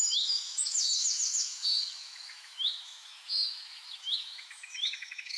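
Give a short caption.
Birdsong: repeated rising whistled notes and quick trills over a faint steady hiss.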